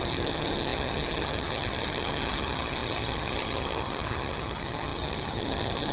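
Sea surf breaking and washing over shore rocks, a steady rushing wash.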